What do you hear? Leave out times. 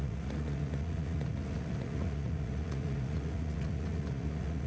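Cabin noise of a Boeing 787-8 taxiing: a steady hum from its Rolls-Royce Trent 1000 engines at low taxi power and the cabin air system, with a few faint steady tones above it.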